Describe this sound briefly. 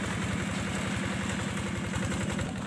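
A two-wheel hand tractor's single-cylinder diesel engine runs steadily with a rapid, even beat as it drags a leveling plank through a flooded rice paddy.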